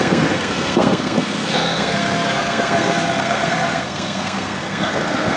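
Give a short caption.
Ride in an auto-rickshaw through city traffic: the rickshaw's engine running under steady road and wind noise, with a few sharp knocks.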